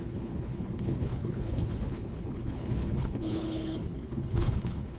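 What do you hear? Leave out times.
Steady road and engine rumble of a car driving, heard from inside.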